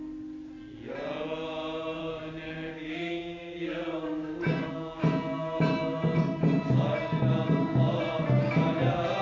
Istanbul, Muammer Karaca Theater, Sufi Group of Istanbul Galata Mevlevileri
Beyoğlu/Istanbul Province, Turkey, 8 October 2009, 14:48